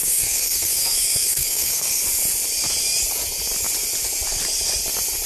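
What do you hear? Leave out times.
Forest ambience dominated by a steady high-pitched hiss that swells and fades. Under it a chainsaw runs faintly in the distance.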